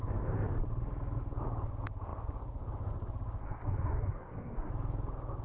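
Motorcycle engine running under load as the bike is ridden up a slippery off-road mountain track, its low rumble rising and falling with the throttle. A brief high squeak about one and a half seconds in.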